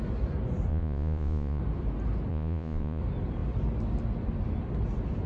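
Steady low outdoor background rumble with no distinct event standing out.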